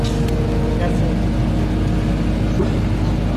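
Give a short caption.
Engine of the heavy machine lifting concrete drain pipes on a chain, running steadily, with a few sharp clanks.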